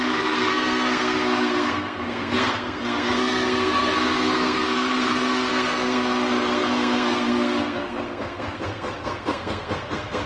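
Spokane, Portland & Seattle 700's multi-tone steam whistle blowing two long blasts, with a short break about two seconds in. The whistle stops about seven and a half seconds in, and the 4-8-4 locomotive's exhaust then chuffs in a quick, even rhythm as it works along the track.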